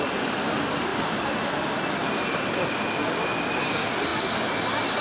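Steady wash of noise from a crowd of marchers walking in the rain, with faint voices mixed in.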